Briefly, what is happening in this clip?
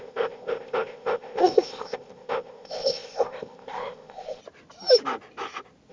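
Siberian husky panting in quick, uneven breaths, with brief whining sounds between them.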